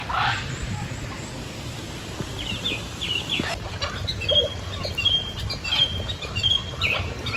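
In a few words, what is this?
rooster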